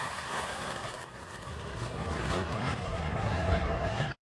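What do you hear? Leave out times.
F-16 fighter jet taking off and climbing away at full power with afterburner lit, a loud, steady jet engine noise.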